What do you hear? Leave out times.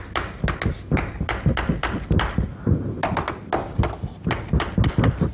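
Chalk writing on a chalkboard: a run of quick, irregular taps as the strokes are made.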